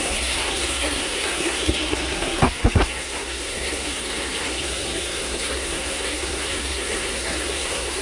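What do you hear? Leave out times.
Water running steadily into standing water, like a tap filling a tub.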